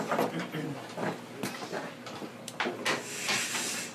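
Scattered light knocks and clicks with some rustling inside a stopped train car, a dozen or so short sounds over a few seconds with no running or motor noise.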